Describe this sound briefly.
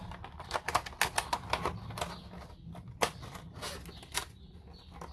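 Clear plastic blister packaging crinkling and clicking as it is handled, in several bursts of crackling rustle with short pauses between them, over a steady low hum.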